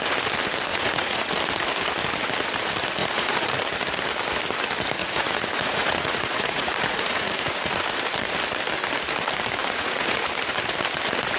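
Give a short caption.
Steady rain falling, a constant hiss dotted with many sharp individual drop hits.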